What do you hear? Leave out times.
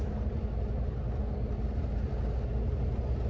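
Scania Omnicity double-decker bus on a Scania N230UD chassis, heard from inside the cabin: the diesel engine drones steadily under way, mixed with road and tyre noise and light interior rattles.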